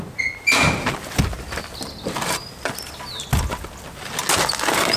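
Scattered knocks and thuds, about five over several seconds, from hands-on building work around a timber frame and stones; one knock is followed by a brief ringing tone.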